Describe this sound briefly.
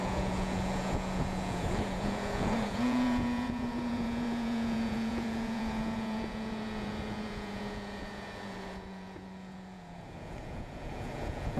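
Suzuki Bandit 600 N's inline-four engine running at road speed under heavy wind noise.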